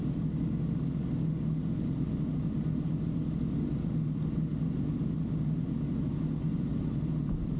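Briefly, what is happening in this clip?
Kawasaki ZX-6R's inline-four engine idling steadily in stopped traffic.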